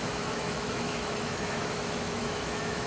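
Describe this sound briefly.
A James Burns BB38A Wire-O closing machine running with a steady hum, while it is worked to close wire-bound books.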